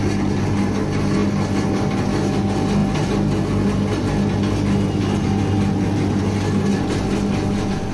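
Roll ice cream machine running: the motor turning its large ice-filled roller drum, a steady low hum.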